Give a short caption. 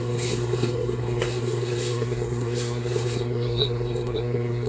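Newly hatched chicks peeping in many short, high chirps over the steady low hum of an egg incubator, with a few sharp crackles of eggshell being peeled off by hand as a chick is helped out of its shell.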